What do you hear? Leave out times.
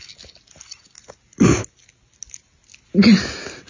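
A puppy chewing and nibbling close to the microphone: soft wet mouth clicks and snuffling.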